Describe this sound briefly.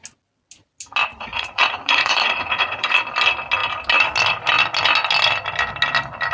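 Marbles rolling down a carved wooden serpentine chute: a steady rattle with knocks as they swing around the bends, ending in a run of sharp clicks as they drop out of the chute and strike each other and a plastic toy dump truck.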